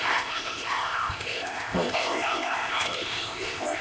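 Spectators at a football game, many voices talking and calling out at once, a little louder from about two seconds in.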